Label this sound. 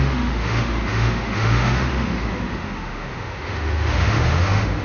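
tractor engine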